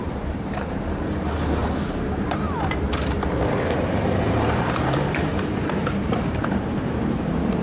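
City street ambience: skateboard wheels rolling over paving stones over a low traffic hum, with a few sharp clacks of boards, the loudest about five seconds in.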